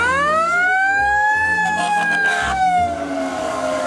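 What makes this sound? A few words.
siren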